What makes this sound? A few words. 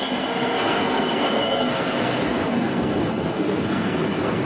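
freight train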